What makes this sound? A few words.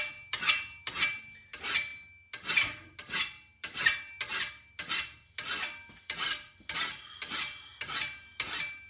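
metal file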